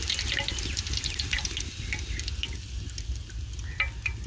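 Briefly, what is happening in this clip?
Chicken leg pieces deep-frying in hot oil in a steel pot: dense crackling and popping with a hiss, over a low steady rumble.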